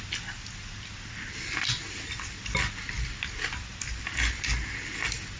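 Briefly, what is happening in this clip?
Close-miked chewing of crunchy frosted corn flakes in milk: irregular crunches and mouth clicks, with a metal spoon clinking and scraping in a glass bowl.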